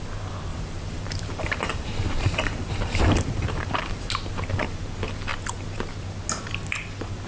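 A person chewing a mouthful of canned sprats in oil, with irregular wet clicks and smacks of the mouth.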